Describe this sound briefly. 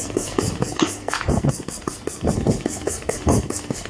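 Gloria FM10 hand-pump foam sprayer being pumped up to pressure.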